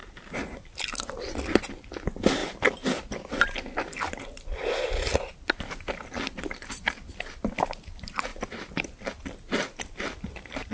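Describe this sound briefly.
Close-up crunching and chewing of a small frozen white cube.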